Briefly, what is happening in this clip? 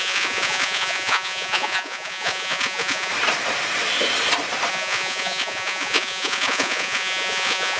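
Automatic switch assembly machine running: continuous rapid mechanical clatter and clicking with a steady hiss.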